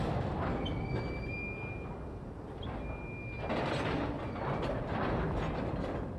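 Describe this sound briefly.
Slow-moving train of tank cars, couplers banging as the slack runs in and out.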